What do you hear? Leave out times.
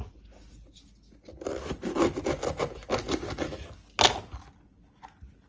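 Serrated knife sawing through raw bell peppers on a wooden board: a crisp, crackling crunch of the firm flesh, in two bursts, the first ending in one sharp crack, with small clicks and taps in between.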